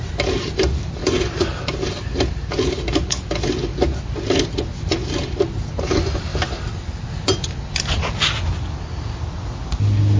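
9/16 ratcheting box wrench clicking in a steady run of ratchet clicks, about two to three a second, as it is swung back and forth by hand to unscrew a lawn mower's blade nut. The clicking thins out near the end.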